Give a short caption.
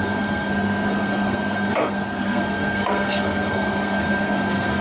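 Kitchen knife cutting a raw potato into chunks on a plastic cutting board: about six sharp, irregularly spaced knocks as the blade goes through and hits the board, over a steady low hum.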